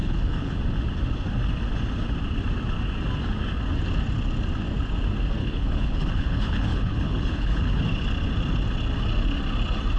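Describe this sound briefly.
Steady rumble of a passenger train rolling along the rails, heard from an open-air car.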